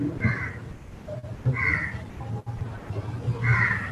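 A bird calling faintly, three short calls about a second and a half apart, over near silence.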